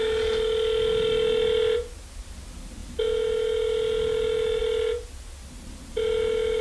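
Telephone ringback tone heard by the caller while the call rings out: three identical steady ring tones of about two seconds each, with about a second between them.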